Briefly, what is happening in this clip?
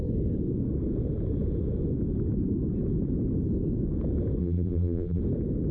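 Steady wind buffeting the microphone of a pole-held camera on a tandem paraglider in flight, a loud, low rushing noise.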